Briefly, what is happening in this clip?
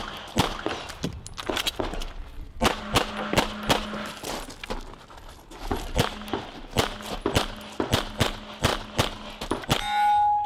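Strings of rapid pistol shots from a CZ Shadow 2, fired in quick pairs and bursts, with steel targets clanging and ringing as they are hit.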